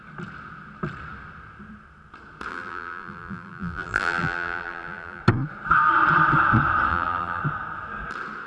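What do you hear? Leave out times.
A squash rally.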